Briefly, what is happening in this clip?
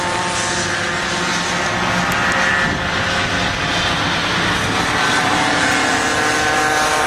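Several small two-stroke kid kart engines buzzing as the karts race around the track, their pitch wavering up and down as the drivers go on and off the throttle through the corners.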